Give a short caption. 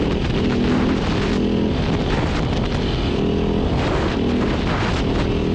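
Beta RR 450 enduro dirt bike's single-cylinder four-stroke engine running under way, its pitch rising and falling repeatedly as the throttle is opened and closed, with wind noise on the microphone.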